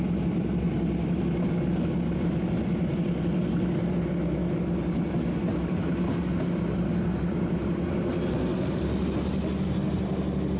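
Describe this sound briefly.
Two coupled MÁV 418-class (M47) diesel locomotives running with a steady low engine drone.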